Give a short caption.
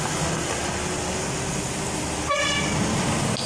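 Heavy diesel goods trucks running slowly through a hairpin bend, engines rumbling.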